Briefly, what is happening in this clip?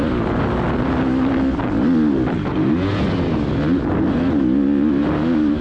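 Motocross dirt bike engine ridden hard on the track, revving up and down continually as the throttle opens and closes, heard from on the bike.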